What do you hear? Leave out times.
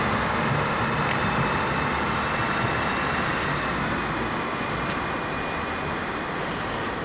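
Regio-Shuttle RS1 diesel railcar pulling away, its engine and drive running with a steady whine.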